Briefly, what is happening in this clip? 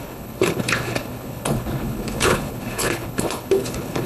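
A spatula scraping and knocking against a metal saucepan as thick polenta is emptied onto a metal sheet pan: a dozen or so irregular sharp taps and clicks with soft scraping between them.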